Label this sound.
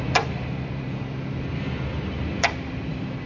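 magnet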